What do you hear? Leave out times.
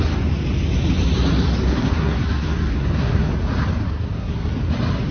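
Freight train of autorack cars rolling past, steel wheels clacking over rail joints in a repeating run over a steady low rumble.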